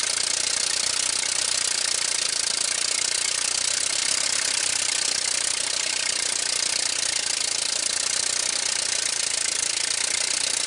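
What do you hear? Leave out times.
The reproduction Wright four-cylinder engine of a 1908 Wright Military Flyer running steadily, loud and unbroken, with its propellers turning.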